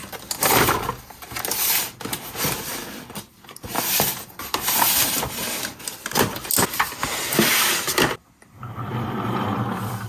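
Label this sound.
toy handling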